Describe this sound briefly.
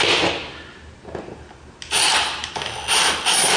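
Cordless drill running in short bursts as small holes are drilled into the seam of a laminate floorboard.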